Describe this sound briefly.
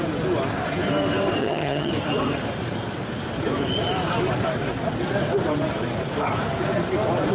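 Indistinct voices of people talking over steady city street traffic noise.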